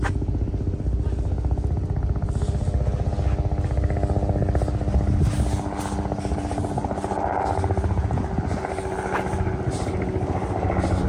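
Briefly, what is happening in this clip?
A steady engine drone: a low rumble with several held tones that barely change in pitch.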